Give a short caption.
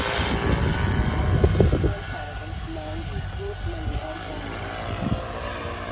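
Giant-scale electric RC Chinook tandem-rotor helicopter flying past, its two rotors beating steadily.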